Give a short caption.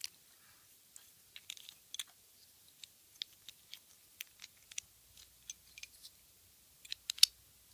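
Handling of a Kinder Surprise toy and its paper instruction leaflet: paper crinkling and rustling mixed with small clicks and taps of plastic pieces.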